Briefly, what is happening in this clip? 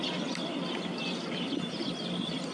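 Countryside ambience.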